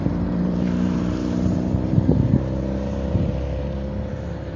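A motor vehicle's engine running with a steady hum, slowly getting quieter.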